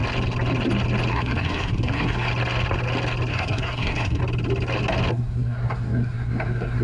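A repaired McClintock clock movement on test: its gear train whirs steadily, then stops with a sharp click about four and a half seconds in. After that, faint even ticking of the escapement continues over a low steady hum.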